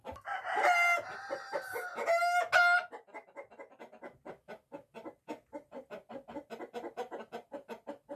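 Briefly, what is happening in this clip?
Chickens clucking.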